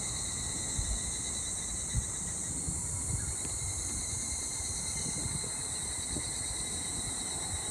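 Insects calling from roadside trees and brush: a continuous, steady, high-pitched drone.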